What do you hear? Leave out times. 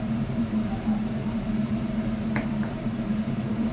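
Chef's knife chopping vegetables on a plastic cutting board in fast, even strokes.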